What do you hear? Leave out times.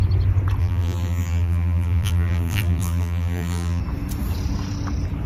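A child biting and chewing juicy watermelon: scattered small wet clicks and crunches over a steady low rumble.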